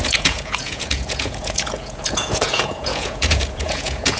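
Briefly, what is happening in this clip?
A person chewing and biting rice and roast chicken eaten by hand, close to a clip-on microphone: wet mouth clicks and small crunches coming irregularly throughout.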